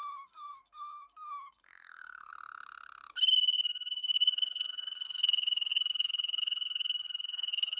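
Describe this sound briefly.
Waterslager canary singing: a string of short repeated whistled notes and a brief buzzy phrase.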